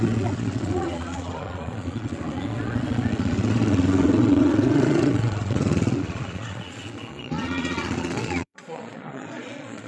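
An engine running close by, its pitch and level rising and falling, with people's voices over it; the sound cuts off abruptly near the end.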